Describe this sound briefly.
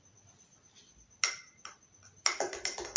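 Metal spoon stirring talcum powder into water in a drinking glass, clinking rapidly against the glass with a light ring.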